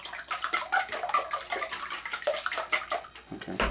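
Wire whisk beating raw eggs in an enamel bowl: rapid, irregular clicking of the tines against the bowl with the eggs sloshing. A single louder knock near the end.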